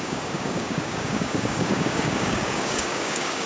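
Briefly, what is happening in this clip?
Ocean surf breaking, with wind rushing over the phone's microphone: a steady, loud hiss and rumble.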